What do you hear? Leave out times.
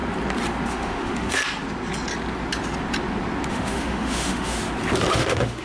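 A thin flathead screwdriver prying and scraping along the edge of a Wacom Cintiq Companion 2's aluminium back case against its adhesive, with scattered small clicks, over a steady low background hum.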